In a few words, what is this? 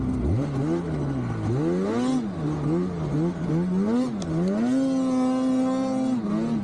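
snowmobile engine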